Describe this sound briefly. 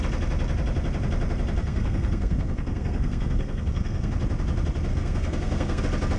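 A small sailboat's auxiliary motor running steadily under way, heard close as a loud, fast, even chugging beat.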